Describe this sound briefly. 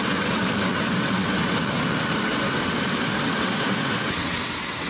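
Electric diamond core drill running under load, cutting through a concrete slab with water cooling.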